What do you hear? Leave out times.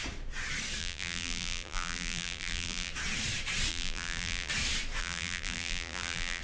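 Sticky lint roller rolled back and forth over a cloth table cover.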